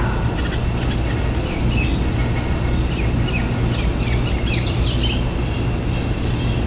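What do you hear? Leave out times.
Wild birds calling: scattered high chirps and trills from small birds.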